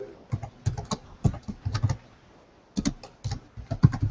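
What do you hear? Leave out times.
Computer keyboard being typed on in bursts.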